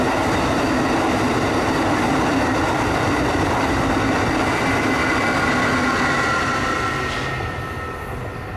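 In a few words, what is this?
train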